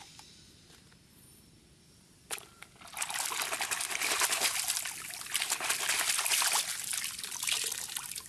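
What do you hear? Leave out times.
Toy dump truck being swished and scrubbed by hand in shallow water.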